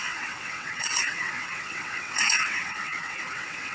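Computer mouse button clicked three times, about a second apart, each a quick double click of press and release, faint against near silence.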